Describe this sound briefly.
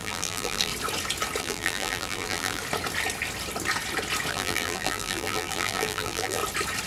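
Water poured steadily from two plastic bottles into two chambers of sand, splashing onto water pooled on the sand's surface.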